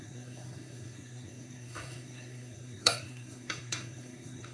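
Silicone spatula stirring a mixture in a stainless steel saucepan, with several clicks and taps of the utensil against the pan, the loudest about three seconds in. A steady low hum runs underneath.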